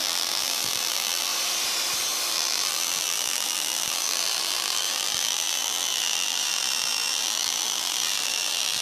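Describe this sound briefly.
Electric chainsaw cutting through a log: a loud, steady motor whine with the chain tearing through wood.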